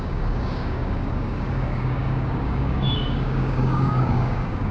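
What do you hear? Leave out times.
City street traffic, with motor vehicles running past.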